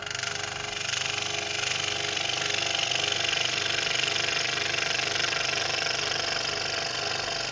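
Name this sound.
scroll saw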